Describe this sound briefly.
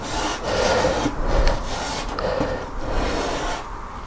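Pencil scratching in short, repeated strokes as it traces along the edge of a paper template onto a Styrodur extruded polystyrene foam board.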